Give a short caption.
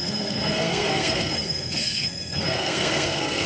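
Traxxas TRX-4 RC crawler's electric motor and gear drivetrain whining, the pitch wavering with the throttle.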